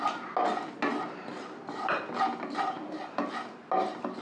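Wooden spatula stirring and scraping fennel and shahi jeera seeds as they dry-roast in a kadai on a low flame: a run of rasping strokes with a few sharper clanks against the pan.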